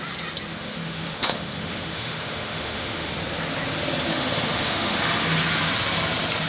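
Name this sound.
hammer tapping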